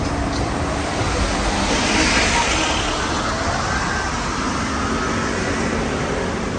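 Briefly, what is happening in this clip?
Road traffic: a steady drone of motor vehicles.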